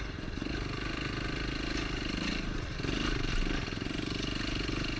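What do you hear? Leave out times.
Dirt bike engine running while riding a rocky dirt trail, its note wavering up and down with the throttle.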